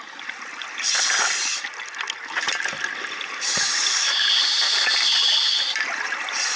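A scuba diver breathing through a regulator underwater: a hiss of air three times, with bubbling and crackle between the breaths.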